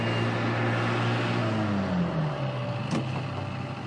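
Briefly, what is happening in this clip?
A motor vehicle's engine running steadily.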